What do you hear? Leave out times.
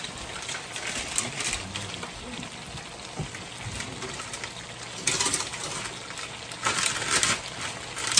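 Diced pork innards sizzling and crackling in a frying pan with soy sauce.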